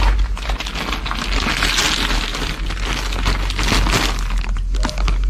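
Clear plastic parts bag crinkling as it is handled in a gloved hand, a dense, irregular crackle.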